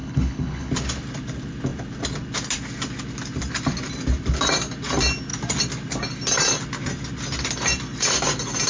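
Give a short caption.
Small metal and glass parts of an old candle lamp clinking and knocking as they are handled and taken apart.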